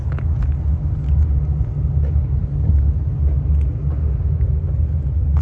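Low, steady outdoor rumble with a few crunching footsteps on packed snow and ice.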